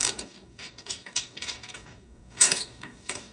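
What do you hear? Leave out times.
A socket ratchet clicking in short runs as it unthreads a nut, with one sharp metal knock a little before the clicking starts.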